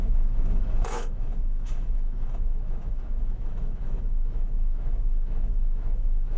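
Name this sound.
truck engine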